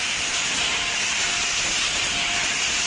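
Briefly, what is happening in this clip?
Express passenger train coaches running past at speed close by.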